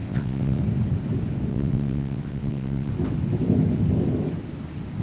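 Thunder rumbling in a long low roll that swells to its loudest about three and a half seconds in, then eases, with rain falling.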